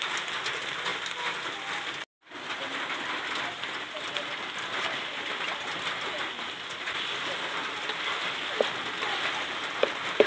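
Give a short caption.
A minced prahok and chili mixture frying in oil in a metal wok: a steady crackling sizzle.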